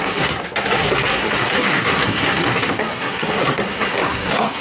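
Paper takeout bag crinkling and rustling loudly as a hand rummages inside it, a dense crackle of sharp little clicks.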